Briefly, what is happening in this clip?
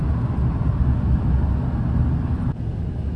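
Steady low road-and-engine rumble of a moving vehicle, heard from inside the cab while driving.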